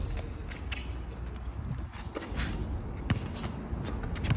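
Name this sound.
basketball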